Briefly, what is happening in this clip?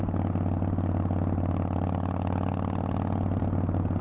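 Harley-Davidson Forty-Eight's air-cooled V-twin running steadily through a Vance & Hines exhaust.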